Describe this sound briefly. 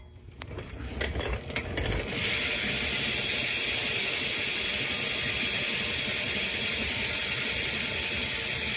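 Profile Mini BMX cassette hub freewheeling as the rear wheel spins.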